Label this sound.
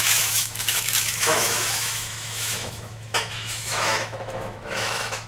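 wrapper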